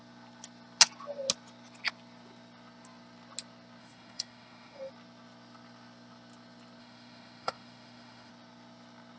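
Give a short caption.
Small sharp clicks and taps of an iPhone 6 Plus logic board being handled and fitted into a test housing.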